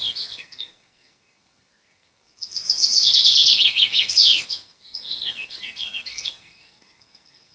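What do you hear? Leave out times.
A songbird singing three short phrases of quick, high warbled and trilled notes, with pauses between them.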